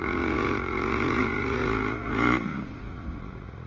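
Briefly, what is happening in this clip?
Racing quad ATV engine running hard over rough dirt, its pitch climbing steeply and dropping back again and again as the rider works the throttle and gears.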